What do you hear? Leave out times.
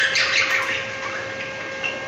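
Budgerigars chirping and chattering in short scattered bursts.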